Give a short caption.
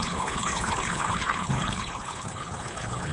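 Small garden fountain running: thin streams of water falling from the rim of a plastic platter into a shallow basin below, a steady trickling and splashing.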